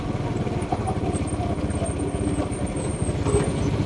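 Small motor scooter engines running at low speed, a steady fast putter.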